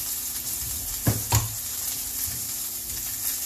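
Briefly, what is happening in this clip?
Burgers sizzling in a cast-iron skillet, a steady hiss of frying fat.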